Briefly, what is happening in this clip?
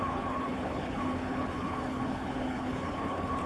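A large container ship's engines and onboard machinery, running as it passes close by. It makes a steady drone with a constant low hum and a fainter, higher steady tone.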